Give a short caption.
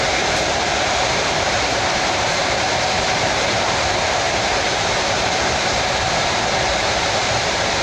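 Steady running noise of a suburban electric train (elektrichka) at speed, heard inside the carriage.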